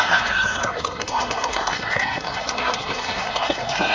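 Children's high voices shouting and calling over one another, with quick footsteps of running on grass.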